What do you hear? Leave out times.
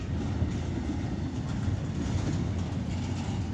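Norfolk Southern freight train's cars rolling past: a steady rumble of wheels on rail.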